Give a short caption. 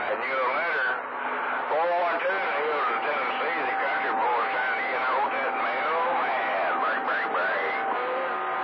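CB radio receiving channel 28 skip: distant stations' voices come in garbled and unintelligible, overlapping in static, with the sound band-limited like a radio speaker.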